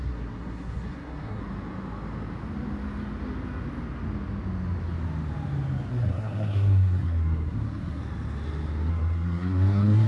A côté de La Station, Nice, France - Next to La Station at rush hour
Cars, faint bird chirps
7 May